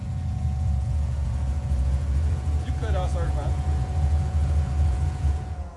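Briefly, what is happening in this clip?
Chevy S10's swapped-in 350 V8 idling with a steady low rumble through its freshly fitted exhaust, quiet.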